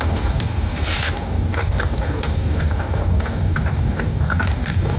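Low wind rumble on the microphone, with a brief hiss about a second in and scattered small clicks as a spinning rod is cast and its reel handled.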